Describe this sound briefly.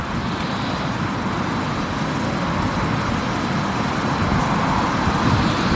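Strong wind blowing over the microphone.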